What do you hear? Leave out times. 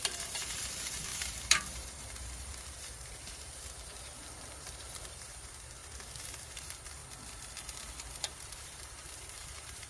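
Chicken wings sizzling steadily on a hot charcoal grill grate, with a few sharp clicks of metal tongs handling the wings.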